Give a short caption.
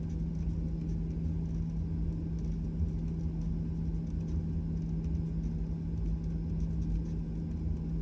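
Boeing 737-800's CFM56-7B jet engines heard from inside the cabin while the airliner is on the ground, running at low, steady power: a steady low rumble with a constant hum that holds level without spooling up.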